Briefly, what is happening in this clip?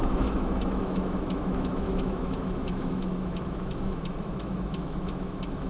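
Kei van driving, heard from inside the cabin: a steady engine and road rumble with a few faint, irregular clicks.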